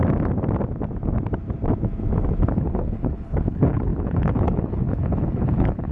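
Wind buffeting the microphone aboard a moving boat: a loud, irregular gusting noise that lulls and picks up several times.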